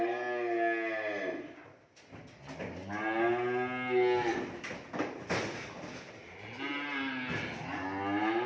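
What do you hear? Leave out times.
Young cattle mooing repeatedly.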